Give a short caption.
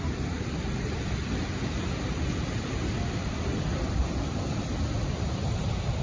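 Steady rushing roar of a large waterfall in heavy flow.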